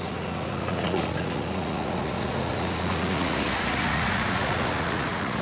Morasko - lawn-mowing
a man mowing a lawn on a tractor. engine roar, clatter of stick and rocks hitting the blade. birds take over as soon as he leaves.